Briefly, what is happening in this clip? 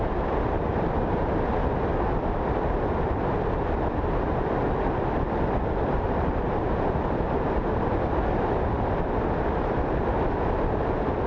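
Steady road noise of a vehicle driving at highway speed: tyres on asphalt and wind, with no change in pitch or level.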